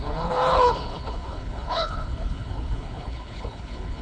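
Geese honking: one drawn-out honk in the first second, the loudest sound, then a shorter call about two seconds in, over a low background rumble.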